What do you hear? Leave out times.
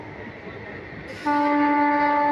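Locomotive horn of a WAP-4 electric locomotive.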